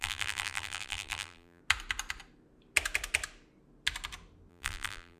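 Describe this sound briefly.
Typing on a Keychron K4 V2 mechanical keyboard with stock Gateron Brown switches and thin ABS keycaps in a plastic case. The owner says the board gives a faint pinging and ringing on each press.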